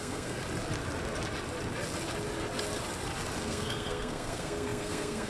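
Eels grilling over a charcoal grill with flames flaring up from the grate: a steady hiss of fire and sizzling, over constant background noise.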